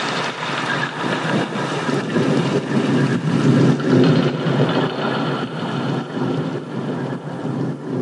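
Jet airliner cabin noise in flight: a steady rushing of engines and airflow that swells slightly about halfway through and then eases.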